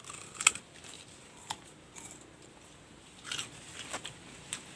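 Biting and chewing a crisp rose apple (wax apple): a few faint, short crunches spread irregularly.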